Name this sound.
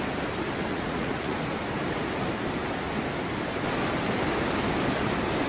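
noise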